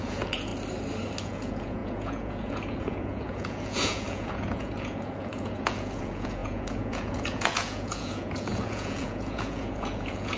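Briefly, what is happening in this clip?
Close-miked eating of crispy fried chicken: chewing and wet mouth sounds with a handful of short sharp crunches or smacks as the chicken is bitten and torn apart by hand, over a steady low hum.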